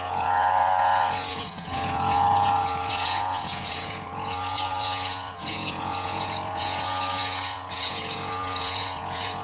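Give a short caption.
Backpack petrol brush cutter fitted with a metal cutting blade, running continuously.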